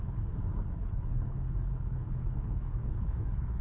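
Steady low rumble of road and tyre noise inside the cabin of a car moving along a freeway.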